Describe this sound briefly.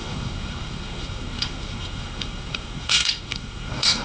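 Sharp clicks and taps of hard plastic model kit parts being handled and pressed together.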